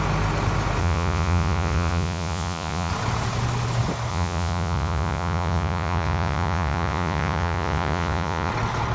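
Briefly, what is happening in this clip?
International DT inline-six diesel engine of a straight truck running steadily while its hydraulic hoist raises the steel grain box.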